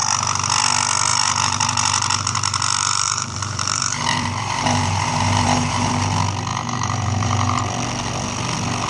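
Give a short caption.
Vertical milling machine spindle running.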